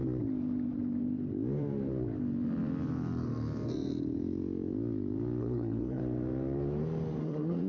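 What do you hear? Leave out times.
Motocross bike engine heard from the onboard camera, running hard with its pitch rising and falling over and over as the throttle is opened and closed through the track's turns and straights.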